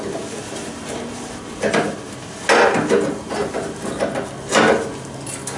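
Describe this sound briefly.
Irregular metallic clanks and knocks from a steel exhaust pipe section being handled and knocked against a steel welding table.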